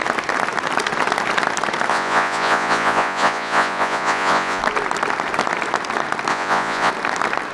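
Audience applause: a crowd of people clapping steadily.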